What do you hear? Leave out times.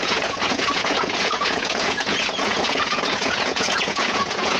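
A flock of young chickens crowded together in a coop: a steady din of calls and clucking over a dense patter of small clicks and rustling.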